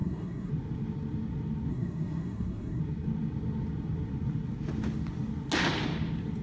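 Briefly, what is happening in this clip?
A pitched baseball smacks into a catcher's mitt with a sharp pop.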